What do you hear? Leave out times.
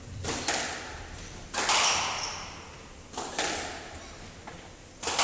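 Squash rally.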